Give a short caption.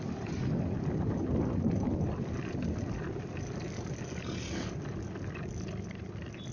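Motorcycle riding sound picked up by a phone used as a dashcam: the engine running under steady rush of wind and road noise on the microphone.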